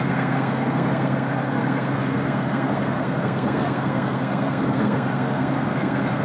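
KiHa 100 diesel railcar running along the line, heard from inside the car: a steady engine drone under the rumble of wheels on the rails.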